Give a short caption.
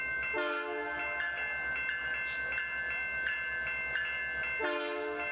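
Level-crossing warning bell ringing steadily in a regular two-tone pattern over the low throb of a diesel locomotive's engine.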